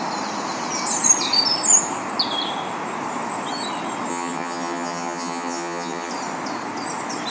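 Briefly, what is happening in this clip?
Songbirds chirping in short, scattered phrases over a steady outdoor hiss.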